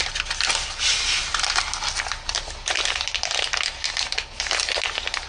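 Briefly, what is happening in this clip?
Small clear plastic parts bag crinkling in gloved hands in irregular bursts as it is handled.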